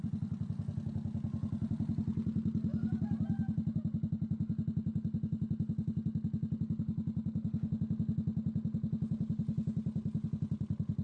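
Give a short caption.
Motorcycle engine idling steadily, with an even, rapid exhaust pulse that does not rise or fall.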